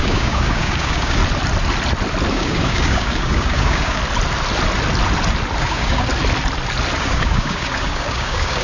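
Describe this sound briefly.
Seawater rushing and splashing steadily around a mesh net basket held in the sea against a boat's hull.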